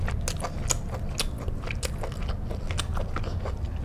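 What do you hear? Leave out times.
A person biting and chewing chicken leg curry.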